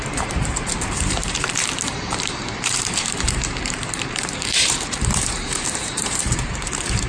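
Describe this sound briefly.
Clear plastic toy packaging being handled: blister trays and a bagged instruction sheet crinkling, with scattered light clicks and taps.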